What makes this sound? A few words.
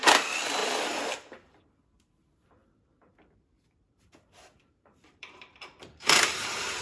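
power driver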